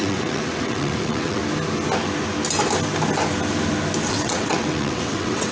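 Steel spatula stirring potato and pointed gourd pieces in a metal kadhai, with scattered clinks and scrapes of the spatula against the pan over a steady low hum.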